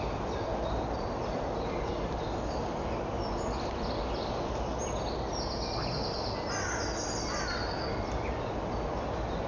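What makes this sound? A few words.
birdsong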